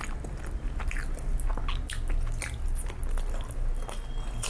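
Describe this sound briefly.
Close-miked chewing and wet mouth sounds of chicken biryani eaten by hand.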